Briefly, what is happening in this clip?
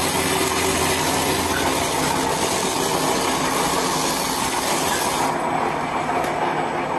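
Radial tire shredder running: a steady electric-motor hum under an even mechanical whir, with no distinct cutting strikes.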